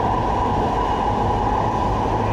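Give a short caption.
Interior sound of a Manchester Metrolink M5000 tram running along the track: a steady rumble of wheels on rail under a continuous electric motor whine that grows slightly louder as it goes.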